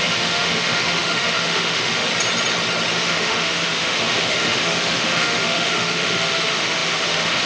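Large band sawmill running steadily: a constant low drone with a broad hiss over it, unchanging throughout.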